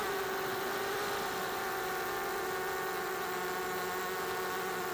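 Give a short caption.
Quadcopter's four RCTimer 2206 2300kv brushless motors and propellers whining in flight, recorded from on board, over a rush of air.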